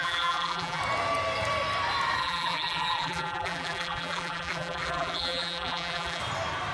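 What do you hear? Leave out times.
Busy indoor volleyball tournament ambience in a large echoing hall: a steady din of players' voices and shouts, with volleyballs being struck and bouncing across the courts, and short high whistle blasts now and then from referees.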